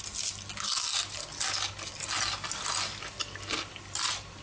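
A person chewing crispy fried potato pancakes, a run of crunches about every half second with a faint low hum underneath.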